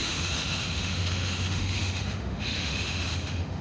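Small electric motor and plastic gears of a transforming robot-car toy whirring in two spells, about two seconds and then about one second long, over a steady low hum.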